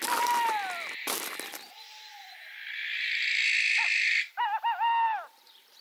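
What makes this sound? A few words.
rooster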